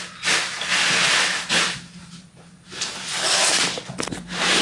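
Thin nylon rain jacket rustling and crinkling as it is handled and smoothed by hand, in swells, with a brief pause about two seconds in before the rustling picks up again.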